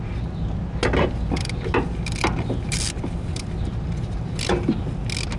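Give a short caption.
Hand ratchet turning a swivel socket on a long extension against a starter mounting bolt: irregular sharp clicks and metal knocks, bunched in short runs.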